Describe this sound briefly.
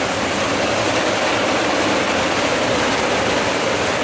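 Heavy thunderstorm rain pouring steadily onto the forest and the deck as an even hiss, swelling slightly a few times.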